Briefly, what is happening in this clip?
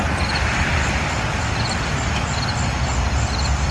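A buzzbait being cranked back on a baitcasting reel, heard as a steady rushing noise over a low rumble.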